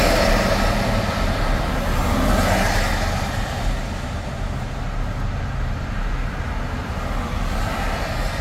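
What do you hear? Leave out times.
Steady highway driving noise.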